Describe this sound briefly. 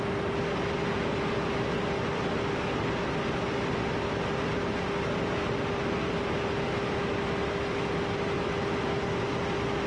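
Diesel engine of a Mack McNeilus front-load garbage truck held at raised revs to drive the hydraulics, with a steady whine over the engine noise.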